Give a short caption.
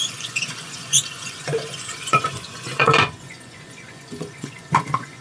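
Kohler one-piece toilet tank refilling through its fill valve after the water supply is turned back on: a steady hiss of water with scattered drips and small ticks.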